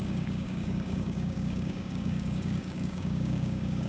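Yamaha 40 outboard motor running steadily at a low, even pitch, pushing the fishing boat along at trolling speed.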